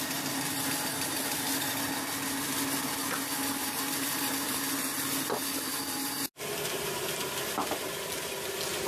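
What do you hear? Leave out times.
A band saw running as it cuts through a thick mango-wood block, with a couple of sharp ticks.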